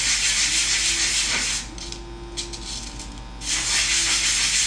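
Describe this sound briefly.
Small wooden kit pieces rubbed back and forth on a sheet of sandpaper laid flat: a light hand sanding.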